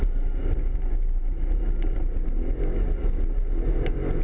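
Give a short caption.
All-terrain vehicle's engine running as it drives over a dirt trail, its note rising and falling with the throttle, with frequent knocks and rattles from the rough ground.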